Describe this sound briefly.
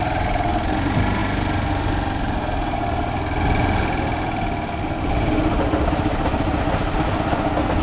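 A motorbike engine running steadily while riding along, with heavy wind rumble on the microphone.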